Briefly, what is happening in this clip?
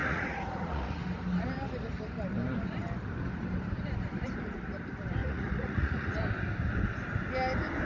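Road traffic on the bridge deck running steadily.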